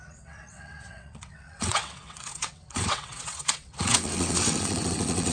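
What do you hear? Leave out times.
Shindaiwa S231 backpack pole saw's small two-stroke engine idling, with a few sharp clicks.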